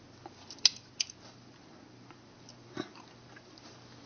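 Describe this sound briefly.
Wenger EvoGrip S557 Swiss Army knife being handled, its metal tools giving a handful of sharp clicks.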